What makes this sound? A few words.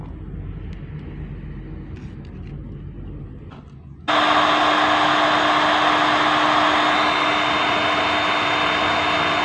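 heat gun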